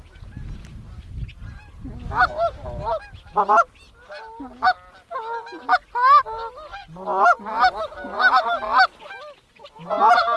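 A flock of Canada geese honking, the calls sparse at first, then growing more frequent and overlapping into a chorus as the flock comes in. A low rumble in the first few seconds.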